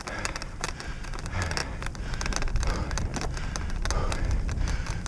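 Dog-drawn rig moving fast over a bumpy grass track: a steady low rumble of wind on the head-mounted microphone and rolling wheels, with frequent small rattles and knocks from the jolting frame.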